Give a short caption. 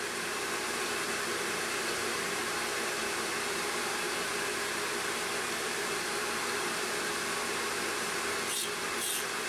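Surface grinder wheel running, grinding the flank of an Acme thread tool bit on its final cut.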